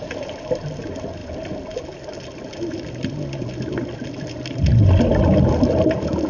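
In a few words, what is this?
scuba bubbles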